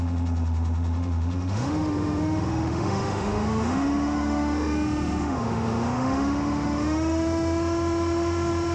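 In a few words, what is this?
boat engine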